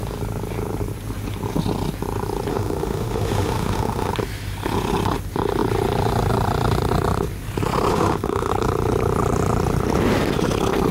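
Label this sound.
cat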